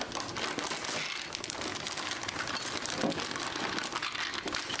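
A clear plastic bag of small hardware being handled and rummaged through: continuous crinkling plastic with small parts clinking inside.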